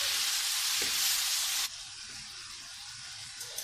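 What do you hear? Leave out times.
Meat, tomatoes and green chillies sizzling as they are fried down (bhuna) in a metal wok, with a steel spoon scraping the pan a couple of times.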